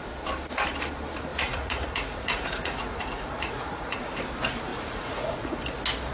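Small screwdriver driving screws into a camcorder's body: a run of light, irregular clicks and ticks, the sharpest about half a second in.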